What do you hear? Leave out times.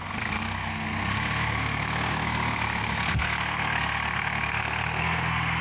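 Swaraj 855 tractor's three-cylinder diesel engine running under load while pulling a rotary tiller through the soil, with the tiller's mechanical clatter over the engine hum.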